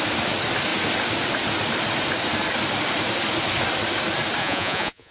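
Waterfall: a steady, even rush of falling water that cuts off suddenly about four and a half seconds in.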